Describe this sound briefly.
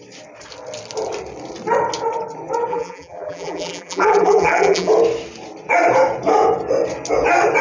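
Dog barking in short bursts.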